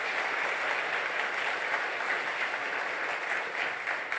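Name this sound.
applause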